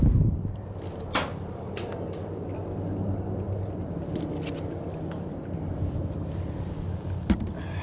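Fishing gear being handled in a boat: a landing net and tackle knocking and clicking a few times over a steady low rumble, with a heavier thump at the start.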